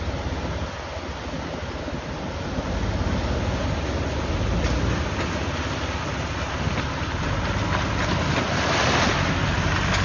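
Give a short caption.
Jeep Wrangler engine running steadily as it drives through a shallow creek crossing, growing louder as it comes closer.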